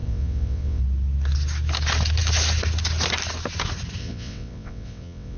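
Paper pages of a printed instruction manual rustling and crackling as they are turned, with a few sharp clicks, for about two and a half seconds starting a second in. A low steady rumble runs underneath.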